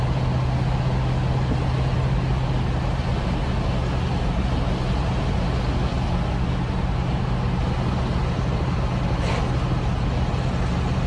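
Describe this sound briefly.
A Ford Mustang's engine and road noise heard from inside the cabin while cruising at a steady speed, a constant low drone.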